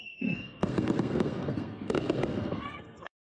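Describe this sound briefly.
Fireworks going off.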